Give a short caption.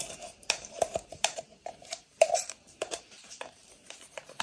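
Hands kneading and squishing slime full of styrofoam beads in a clear plastic tub.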